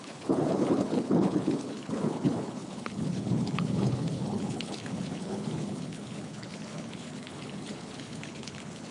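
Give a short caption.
Thunderstorm: rain falling steadily throughout.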